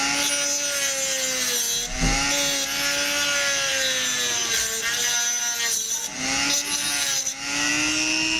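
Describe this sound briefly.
Dremel rotary tool with a cut-off disc running at high speed, cutting through the metal rails on a Zippo hand warmer's top. Its steady whine sags in pitch each time the disc bites into the metal and climbs back as it eases off, several times, over a gritty grinding hiss.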